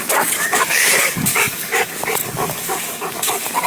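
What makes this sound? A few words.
dog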